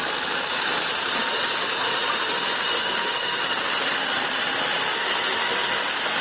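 Espresso coffee grinder running, a steady grinding whir as ground coffee drops into the portafilter.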